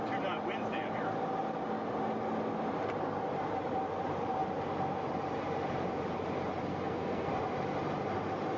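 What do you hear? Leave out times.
Light aircraft's piston engine and propeller droning steadily, heard from inside the cockpit on approach to the runway.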